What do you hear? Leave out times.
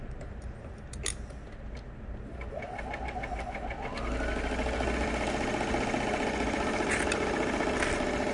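A motor drones steadily.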